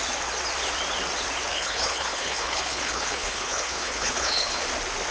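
Steady rushing of Pine Creek running high, with a few faint high bird chirps over it.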